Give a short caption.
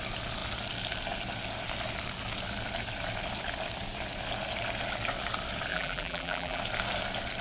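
Hot peanut brittle sugar syrup sizzling steadily around a melting stick of butter, with the soft, sticky sound of a silicone spatula stirring it in a glass bowl.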